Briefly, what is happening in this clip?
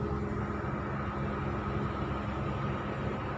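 Steady drone of heavy diesel construction machinery running.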